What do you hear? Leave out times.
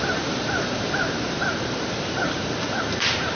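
Woodland ambience: a steady hiss with faint, repeated chirping at one pitch, broken by a few sharp clicks or snaps.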